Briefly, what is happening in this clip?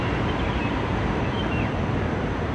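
Steady distant city ambience: a low, even rumble of traffic with faint short bird chirps scattered through it.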